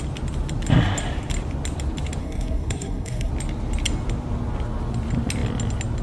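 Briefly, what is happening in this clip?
Small metal clicks and ticks as a screwdriver turns the little adjusting screw in a Singer 15-91 foot pedal's contact block and the parts are handled.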